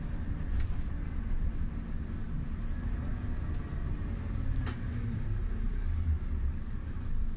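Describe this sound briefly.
Scania OmniLink city bus heard from inside the passenger cabin as it drives: a steady low engine and drivetrain rumble, with a faint whine that rises and falls. Scattered clicks and rattles come from the interior.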